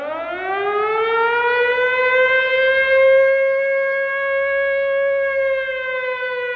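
Air-raid siren winding up: a single wailing tone that rises over about a second and a half, then holds steady and sags slightly near the end.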